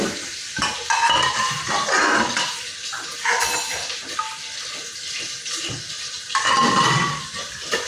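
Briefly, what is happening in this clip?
Metal spoon stirring in an aluminium pot, scraping and clinking against the metal in irregular strokes, with several sharp clinks.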